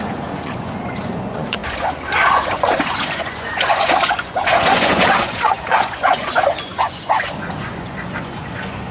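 Domestic ducks quacking in bursts from about two seconds in, with a quick run of short quacks near eight seconds, and a flurry of wingbeats midway as a duck flaps.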